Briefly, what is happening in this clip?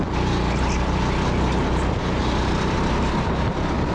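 Rental go-kart engine running steadily at speed, heard on board, with a thin whine that rises and falls slightly.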